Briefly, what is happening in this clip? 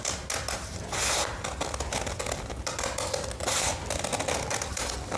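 Large scissors cutting through folded paper along a curve: a run of short snips with the blades clicking, and a few longer papery rustles as the sheet is turned.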